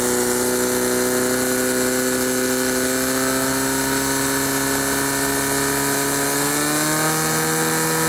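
Portable fire pump's engine running at high revs, a steady engine note that climbs slightly about seven seconds in, as it pumps water out through the hoses to the nozzles.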